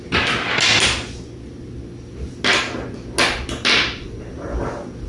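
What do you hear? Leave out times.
Magnetic building sticks and steel balls clicking together and knocking on a wooden tabletop as they are fitted into a shape: irregular sharp clicks, with short pauses between them.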